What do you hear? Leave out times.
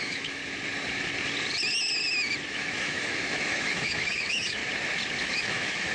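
Motorcycle on the move on an asphalt road: steady engine and wind noise with several brief high squeals that rise and fall in pitch.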